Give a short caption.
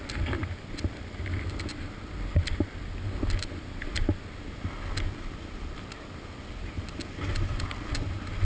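Skis sliding and scraping over groomed snow, heard through a GoPro's housing, with a low wind rumble and scattered small knocks and clicks.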